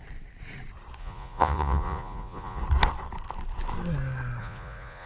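Snowboard sliding and scraping over snow, with wind rumbling on the microphone and two sharp knocks about one and a half and two and a half seconds in.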